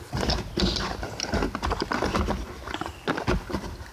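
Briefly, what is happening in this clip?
Handling of a 12-gauge magazine-fed shotgun: a run of sharp clicks and knocks.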